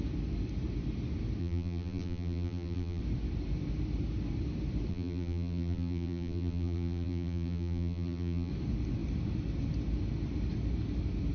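Steady low rumble of an Airbus A320's engines and the rushing air around it, heard from inside the passenger cabin during the descent.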